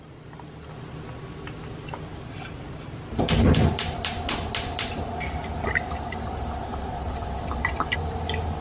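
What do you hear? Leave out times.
Chef's knife on a wooden cutting board: a few heavy knocks as garlic cloves are crushed under the blade.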